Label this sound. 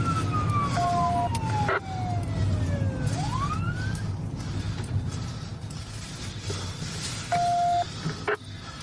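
police siren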